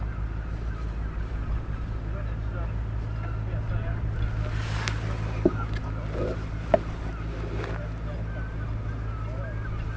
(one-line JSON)
{"title": "World Listening Day at Portland Castle, Dorset, UK - Portland Castle, World Listening Day", "date": "2012-07-18 10:00:00", "description": "Portland Castle on World Listening Day", "latitude": "50.57", "longitude": "-2.45", "altitude": "2", "timezone": "Europe/London"}